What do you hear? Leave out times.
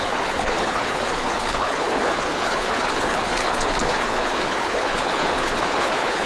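Steady rain: a continuous even hiss with faint scattered ticks of drops.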